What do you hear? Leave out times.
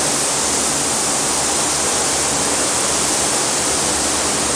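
Steady rushing-air hiss of a paint spray booth in use, with a spray gun laying adhesion promoter onto a plastic grille. A low hum sits under the hiss.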